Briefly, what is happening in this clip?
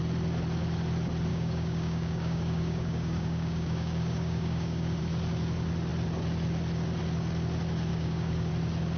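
Wake boat's engine running steadily under way, a constant low drone, over the rush of the churning wake.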